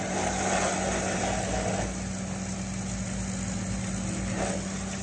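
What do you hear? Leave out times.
Engine of a rail tamping machine running steadily.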